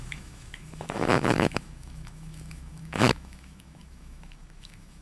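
Kittens chewing and crunching meat scraps, faint small clicks and smacks, with a louder brief rustle about half a second in and a short sharp one about two and a half seconds in.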